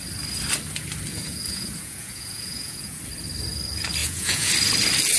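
Rural outdoor ambience with a faint, steady high insect hum, broken by brief rustles and brushing noises of leaves and footsteps as someone moves through the plants. The rustling is loudest and busiest near the end.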